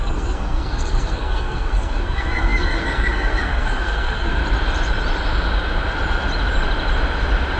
Panketal, Berlin, Deutschland - suburb nature ambience
between Berlin Buch and Panketal, suburb morning ambience, at river Panke. Drone of distant traffic, trains, call of a green woodpecker (Picus viridis), some tits (Kohlmeise), green finchs (Grünfink) and others
(Sony PCM D50, DPA4060)
Berlin, Germany, 14 February, ~08:00